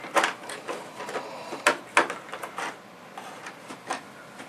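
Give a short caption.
Light, scattered clicks and taps as tiny screws and the keyboard case are handled.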